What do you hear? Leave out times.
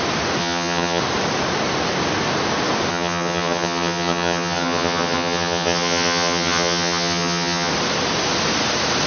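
Loud, steady rushing noise of industrial equipment working red-hot metal.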